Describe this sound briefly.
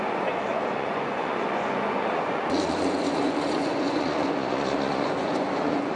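Steady rumble of vehicle engines and traffic at a motorway crash scene.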